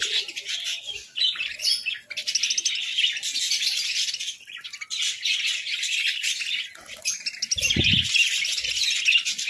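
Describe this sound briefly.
A flock of budgerigars chirping and chattering non-stop, many birds calling over one another at once.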